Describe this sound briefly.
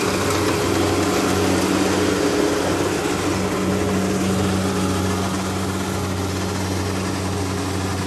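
Kubota DC60 combine harvester running steadily under load while cutting and threshing rice, its Kubota V2403 four-cylinder diesel giving a constant drone.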